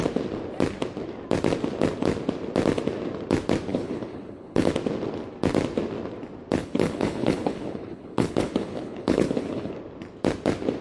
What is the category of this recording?
Soundscapes > Urban